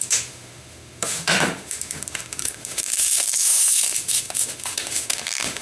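Crinkly plastic toy packaging being handled and torn open: scattered rustles, a short burst about one and a half seconds in, and a longer, louder stretch of crinkling about three seconds in.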